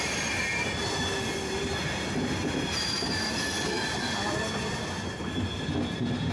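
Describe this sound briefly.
Passenger train's wheels squealing against the rails as it rolls slowly, several high screeching tones over a running rumble.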